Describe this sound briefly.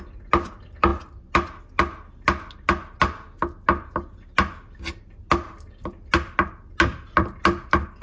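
A knife chopping boiled egg whites on a bamboo cutting board.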